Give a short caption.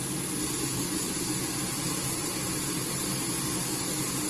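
Chicken pieces sizzling in a stainless steel frying pan, over a steady low hum.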